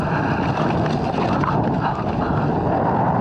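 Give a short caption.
Dirt bike engine running steadily as the bike is ridden, with wind buffeting the action camera's microphone.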